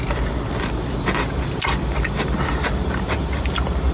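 Someone chewing a Kit Kat wafer bar with melted chocolate on the fingers, small scattered wet clicks of mouth and lips, over a low steady hum.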